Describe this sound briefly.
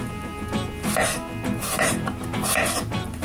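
Kitchen knife chopping peeled raw potatoes into cubes on a wooden cutting board.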